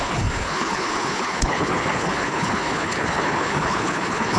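Steady rush of a swollen river's flowing water. A single sharp click about one and a half seconds in, and a higher hiss joins near the end.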